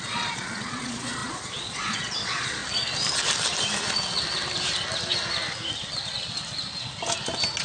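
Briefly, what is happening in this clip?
Thick chicken curry being scraped and tipped out of a metal kadai into a steel bowl.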